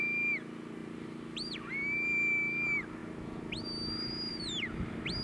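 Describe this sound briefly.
A sheepdog handler's whistle commands to a working dog: five whistles, mostly long level notes.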